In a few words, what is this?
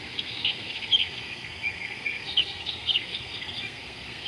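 bird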